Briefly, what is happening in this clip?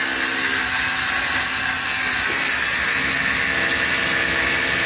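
Ryobi One+ 18-volt cordless pressure washer running, its electric motor and pump giving a steady whirring hum over the hiss of the water jet.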